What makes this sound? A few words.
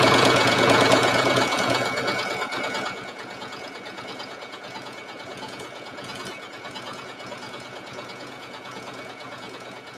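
sewing machine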